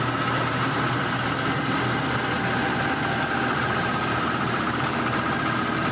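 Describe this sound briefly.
Vacuum road-cleaning truck running steadily as it creeps along with its suction head down: a continuous low engine drone with a thin steady whine above it.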